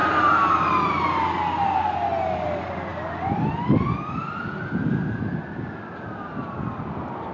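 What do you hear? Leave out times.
Fire engine siren on a slow wail.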